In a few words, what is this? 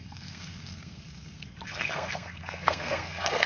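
splashing water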